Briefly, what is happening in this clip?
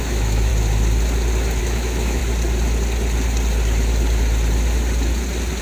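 Steady rush of a muddy, fast-flowing stream, with a deep low rumble underneath.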